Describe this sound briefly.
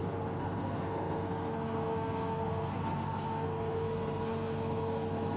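Hitachi amphibious excavator's diesel engine running steadily under working load, with steady whining tones over the low engine hum, as the boom and bucket dig in the water.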